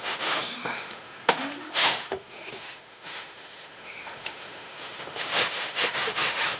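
Metal pizza peel scraping and rasping over the oven's stone baking slab and steel shelf as pizzas are slid in and turned, in quick repeated strokes at the start and again near the end, with a sharp knock about a second in.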